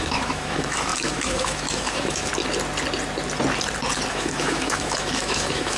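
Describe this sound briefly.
Close mouth sounds of people eating roast chicken by hand: chewing, lip smacking, and meat being pulled off the bone. Many small wet clicks run all through.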